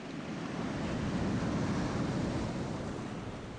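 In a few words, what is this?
ocean waves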